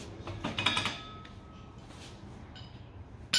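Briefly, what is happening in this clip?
Metal-on-metal clinks and clanks from working at the base of a steel engine hoist.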